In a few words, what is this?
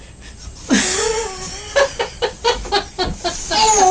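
baby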